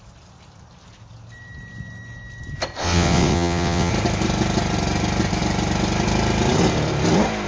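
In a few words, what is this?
outboard motor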